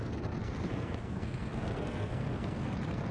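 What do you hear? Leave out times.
Steady, loud rush of freefall wind buffeting the camera microphone as skydivers fall through the air.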